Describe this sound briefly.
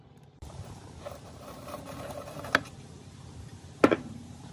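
Metal-on-metal tapping on a punch set inside a rusty cast-iron gearbox, driving out a shaft and its bearing.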